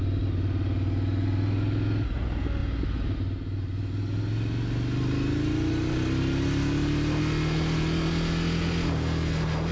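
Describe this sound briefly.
Ducati Scrambler Desert Sled's air-cooled L-twin running under way.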